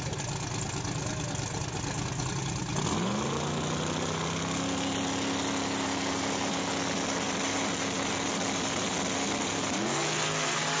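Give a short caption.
Twin-turbo Mustang drag car's engine idling with a heavy low rumble.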